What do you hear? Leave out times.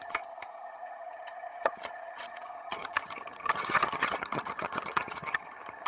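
Underwater audio from a camera riding on a tai rubber (rubber jig) rig: a steady hum with scattered sharp clicks.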